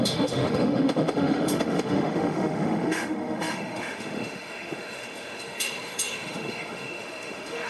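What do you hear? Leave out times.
Vintage PCC streetcar running on street track.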